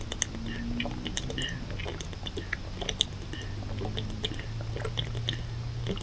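A man drinking from a plastic water jug: faint gulping and swallowing with small clicks of the mouth and bottle.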